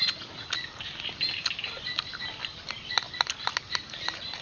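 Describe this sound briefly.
Close mouth sounds of eating papaya salad and noodles: chewing and smacking, heard as many quick, irregular sharp clicks. Crickets chirp steadily behind.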